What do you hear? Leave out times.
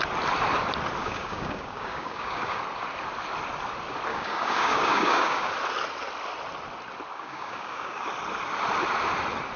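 Small waves washing in over sand and rocks at the water's edge.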